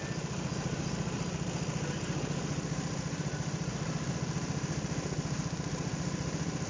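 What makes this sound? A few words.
go-kart engine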